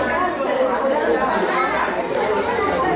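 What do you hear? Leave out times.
Several overlapping voices chattering in a large hall, with no single voice standing out.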